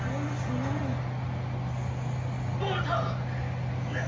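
A steady low hum runs throughout, with a few short, faint pitched vocal sounds about half a second in and brief speech-like sounds near the end.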